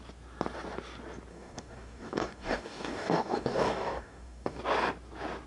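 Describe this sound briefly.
A LiPo battery being plugged into a model-airplane power harness: a few sharp plastic clicks from the connector and the battery, with short rustles of the wire leads being handled.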